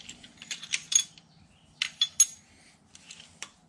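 Sharp metallic clicks and clinks in small clusters, steel hand tools against steel: an on-head lever-type valve spring compressor being fitted and worked over a valve spring on a 4.3L Vortec V6 cylinder head.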